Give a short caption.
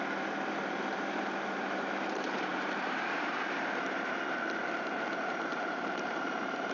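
Honda ST1100 V4 engine running steadily at low riding speed, with a steady whine over wind and road noise.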